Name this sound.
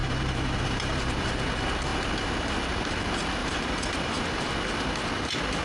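screwdriver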